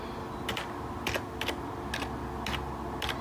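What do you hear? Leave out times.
Typing on a computer keyboard: scattered, irregular keystrokes.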